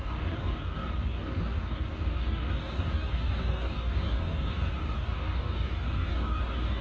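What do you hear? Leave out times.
Osaka Monorail straddle-beam train running at steady speed, heard from inside the front of the car: a low, even rumble of its rubber tyres on the concrete guideway beam, with a steady whine from the traction motors over it.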